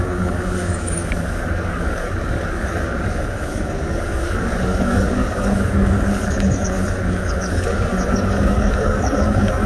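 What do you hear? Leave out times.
Electric bike's motor humming steadily while riding, over a low rumble of wind and road.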